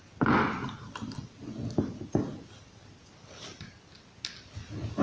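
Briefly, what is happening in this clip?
Scattered small clicks and knocks of a Honda distributor's cylinder position sensor and its wiring being handled and lifted out of the distributor housing.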